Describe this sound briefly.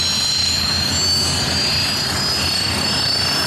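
English Electric Canberra's twin Rolls-Royce Avon turbojets running as the aircraft taxis, a loud roar with a high whine.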